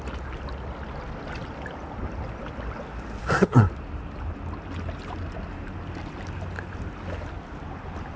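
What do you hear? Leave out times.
Wind buffeting the microphone over choppy lake water that is lapping steadily.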